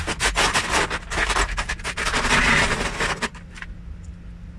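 Loose Lego bricks rattling as a hand rummages through a pile of them in a plastic storage tub, a dense run of small plastic clicks that stops about three and a half seconds in, followed by a few single clicks.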